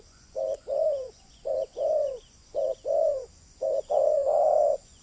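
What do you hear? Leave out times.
Spotted doves cooing.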